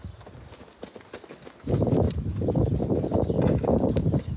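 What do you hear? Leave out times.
Hooves of a mare and foal trotting on loose dirt, with scattered sharp hoof clicks.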